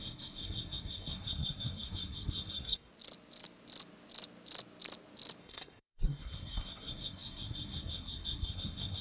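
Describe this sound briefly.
Crickets chirping.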